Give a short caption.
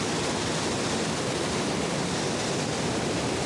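Mountain stream rushing steadily as it cascades over rock slabs into pools.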